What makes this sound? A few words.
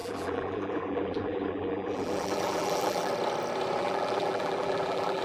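scraping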